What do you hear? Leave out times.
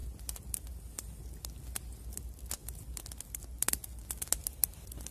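Small wood campfire crackling with irregular sharp pops and snaps, mixed with the scraping and tearing of a wooden stick being worked by hand.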